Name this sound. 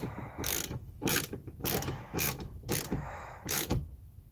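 ratchet wrench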